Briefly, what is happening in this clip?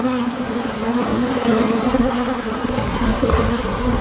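Honeybees buzzing in front of their hive entrance during orientation flights: a steady many-voiced hum that swells and fades as bees fly close past the microphone.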